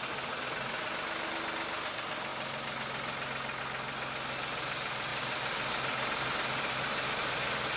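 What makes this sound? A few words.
crane engine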